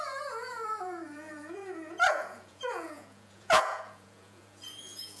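German Shepherd giving a long, wavering howl that slides down in pitch, broken by two loud barks about a second and a half apart, each followed by a shorter falling whine.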